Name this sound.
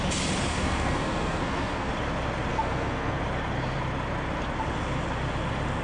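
fire engine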